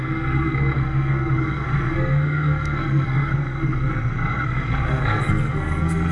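Homemade off-road buggy's engine running under load as it drives through mud, a steady engine note with small changes in pitch. Heard from on board and muffled.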